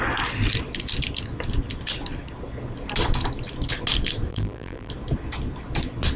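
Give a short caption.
Hard plastic parts of a Transformers War for Cybertron Optimus Prime action figure clicking, snapping and rattling as it is twisted and folded by hand into vehicle mode, with soft rustling of handling between the clicks.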